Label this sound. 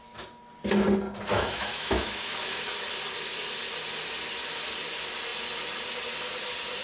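water tap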